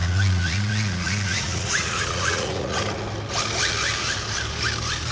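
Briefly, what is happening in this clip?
Radio-controlled car driving on parking-lot asphalt, under a steady low drone and runs of quick, repeated high chirps.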